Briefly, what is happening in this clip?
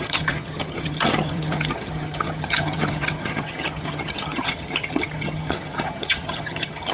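Close-miked eating sounds from two people eating crispy pork knuckle with rice and cucumber by hand: chewing, lip smacks and frequent short crunches, with a faint steady low hum underneath.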